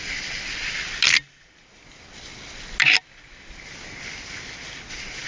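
Steady rolling noise of a mountain bike on a wet trail, picked up by a helmet-mounted camera's microphone. It is broken twice, about a second and a half apart, by a loud, sharp crackle, and each crackle is followed by the sound cutting out almost completely for a moment.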